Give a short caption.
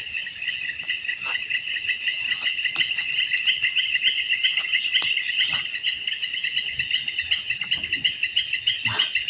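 Dense night-time forest insect chorus: several overlapping high trills, some steady and some pulsing in quick repeated bursts. Beneath it, scattered faint crackles and snaps from a campfire being built up with wood.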